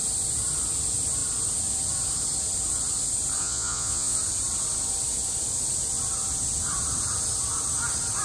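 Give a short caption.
Steady high-pitched insect drone with birds calling repeatedly over it.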